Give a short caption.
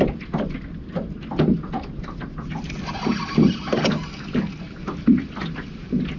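Small lake waves lapping against the boat's hull in short, irregular slaps and knocks.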